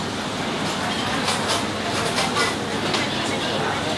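Steady restaurant background noise with faint distant voices, and a few light clinks of cutlery against a plate.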